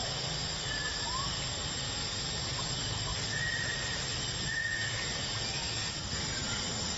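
Steady, faint drone of forest insects in several high pitches, with two short high whistles about halfway through.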